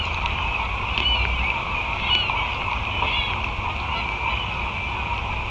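Osprey giving a few short, high, rising-and-falling chirps spread over several seconds. Beneath them is a steady low rumble, with a few faint ticks.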